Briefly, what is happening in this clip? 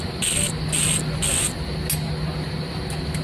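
Airliner cabin hum while taxiing, a steady low drone from the engines at idle.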